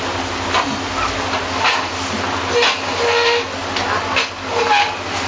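Food stall ambience: a steady low hum under background chatter, with a scattering of short clicks and knocks from utensils on the counter.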